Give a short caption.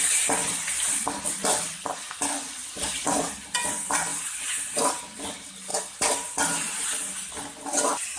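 Chopped tomatoes and onions frying and sizzling in hot oil in a pan while a perforated steel spatula stirs them, knocking and scraping against the pan many times.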